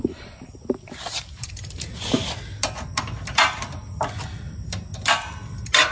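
Metal clinks and clicks as already-loosened 9/16 mounting bolts are backed out of a pressure-washer pump's flange with a wrench: a series of sharp, irregularly spaced metallic clicks with short ringing, the loudest in the second half.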